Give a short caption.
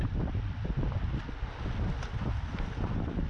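Wind buffeting the microphone of a camera riding on a moving road bike, a loud, steady low rumble with constant gusty flutter.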